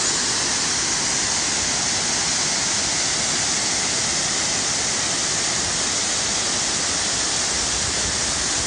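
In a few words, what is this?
waterfall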